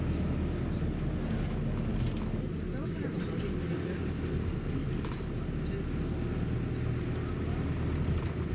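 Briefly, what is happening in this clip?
Steady low engine and tyre rumble of a car driving along, heard from inside the cabin.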